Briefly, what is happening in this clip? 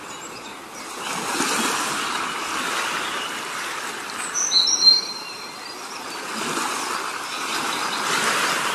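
Birds chirping.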